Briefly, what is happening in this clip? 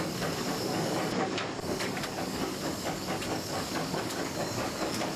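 Narrow-gauge steam locomotive running under way, heard from inside its cab: a steady hiss of steam with rattling, and a fast, even beat.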